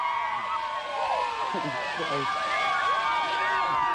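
A large crowd shrieking and cheering, many voices overlapping at once, in reaction to dozens of Diet Coke and Mentos geysers going off over their heads.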